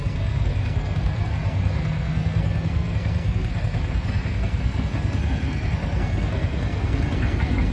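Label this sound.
freight train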